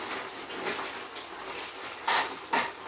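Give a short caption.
Cookware knocking at the stove: a couple of light clinks.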